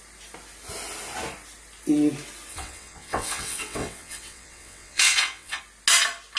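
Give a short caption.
A cast grill plate is handled on a wooden table, with soft scraping and shifting.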